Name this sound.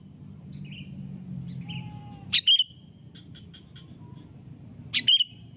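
bulbul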